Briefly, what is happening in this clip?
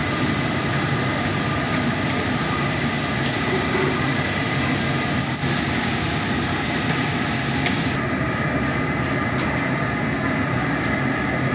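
Steady roar of a commercial wok range with crabs frying in bubbling oil in the wok, a constant rushing rumble with sizzling on top.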